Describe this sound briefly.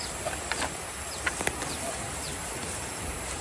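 Rural outdoor ambience: a steady high-pitched insect drone.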